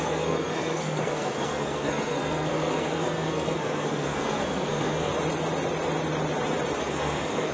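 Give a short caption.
Truck-mounted borewell drilling rig running steadily: the drone of its engine and air compressor, with the rush of compressed air blasting mud and dust out of the bore.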